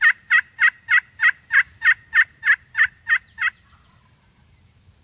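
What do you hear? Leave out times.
Turkey calling: two short bursts of yelps and a scatter of single clucks.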